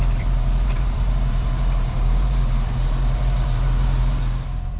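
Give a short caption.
Running noise inside a passenger train coach: a steady low rumble from the wheels and rails.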